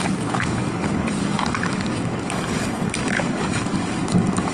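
Hand kneading crumbly finger millet (kurakkan) dough with sesame seeds in a plastic bowl: a steady soft rustling and squishing, with scattered small clicks.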